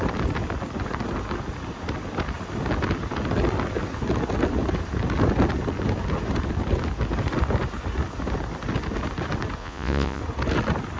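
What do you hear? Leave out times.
Wind buffeting the microphone over the rumble of a moving passenger train, steady throughout.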